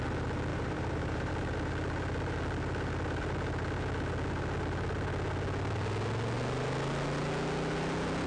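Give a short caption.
Motorcycle engine running steadily at low speed in slow traffic.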